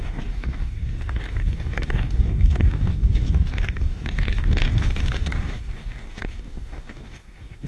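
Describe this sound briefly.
Giant Full-E+ electric mountain bike descending a dirt and rock trail.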